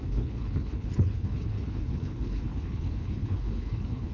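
Steady low rumble heard aboard a VIA Rail passenger train, with one sharp knock about a second in.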